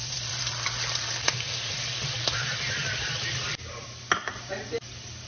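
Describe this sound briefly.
Balls of food dropped one by one into hot oil in a nonstick wok and sizzling loudly, with metal tongs clicking against the pan.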